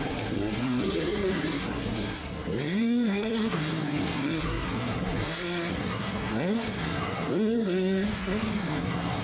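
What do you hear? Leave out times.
Dirt bike engine ridden hard around a motocross track, its pitch climbing and falling back over and over as the throttle is opened and closed and the gears change.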